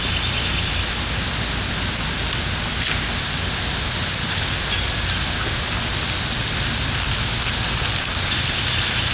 Soundscapes > Nature
Autumn woods soundscape Mix Two November 7 2025
While the sights of autumn here in Illinois are becoming very vivid, with the oranges, and yellows, golds and reds filling the woods, the sounds of autumn - on the other hand - are way more subtle. Delicate. This is a recording featuring the soft, steady sifting sound of wind blowing through the trees. A few notes: #1:18 the soft sound of a dry leaf falling to the forest floor #2:08---2:18 a collection of several colorful leaves gently falling to their final resting place on the soft forest floor #2:20---2:26 More leaves falling to the colorful forest floor #2:26 A very heavy twig falls to the forest floor.